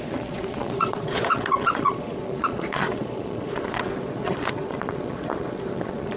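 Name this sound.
squeaky toy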